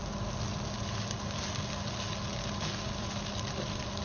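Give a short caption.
Rice and scrambled egg sizzling in a nonstick frying pan as a spatula stirs and turns it, breaking up clumps of rice: a steady frying hiss with a few faint ticks of the spatula.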